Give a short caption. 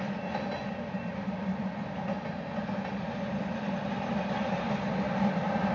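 Freight train cars of covered hoppers and boxcars rolling past close by, with the steady rumble and rattle of steel wheels on the rails.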